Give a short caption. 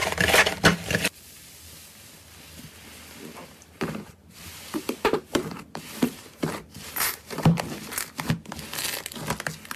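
Hands squeezing, stretching and kneading slime, with dense, irregular crackles and clicks that swell and fade as the slime is worked.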